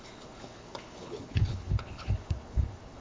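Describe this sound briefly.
Scattered clicks and metallic knocks as a driveshaft's slip yoke is worked out of the transmission by hand.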